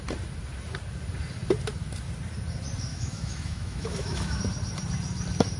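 Plastic bucket lid being handled and pressed shut, giving a handful of short sharp clicks and knocks over a low steady rumble. A faint high steady tone runs through the second half.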